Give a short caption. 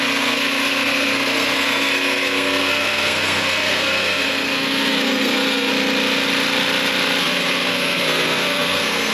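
Corded jigsaw running continuously as its blade cuts an outline through thick plywood. The motor note shifts in pitch and briefly dips a few times as the cut goes on.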